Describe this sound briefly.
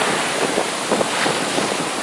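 Rough ocean surf washing onto the beach, with strong wind buffeting the microphone.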